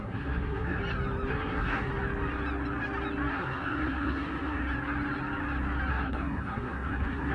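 A large flock of greater white-fronted geese calling all at once: a dense, continuous chatter of many overlapping high honks.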